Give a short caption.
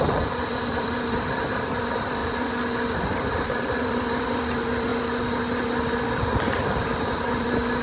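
Cooling tower running: a steady mechanical hum over the rush of water falling into the basin.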